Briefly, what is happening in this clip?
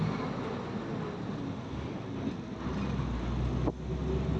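City bus engine running with road noise, heard from inside the bus.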